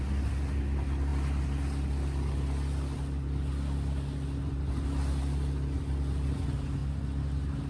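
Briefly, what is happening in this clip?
Small boat's engine running at a steady speed, with water and wind rushing past.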